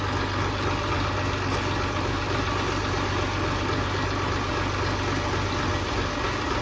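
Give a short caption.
Massey Ferguson 1035 DI tractor's three-cylinder diesel engine running steadily while its trailer is tipped up to dump a load of soil.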